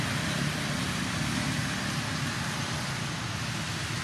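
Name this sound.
motorbike traffic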